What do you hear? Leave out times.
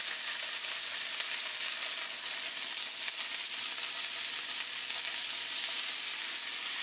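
Red snapper fillet searing in hot oil in a skillet.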